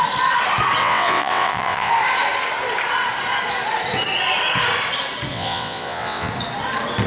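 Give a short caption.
Gym crowd noise at a basketball game: many voices talking and shouting, echoing in the large hall, with a basketball bouncing on the hardwood court.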